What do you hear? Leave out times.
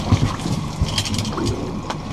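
Water lapping against a small fishing boat, with a few sharp knocks and clatters of gear being handled in the boat.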